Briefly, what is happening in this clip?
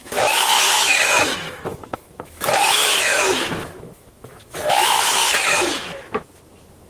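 A steady power-tool hum.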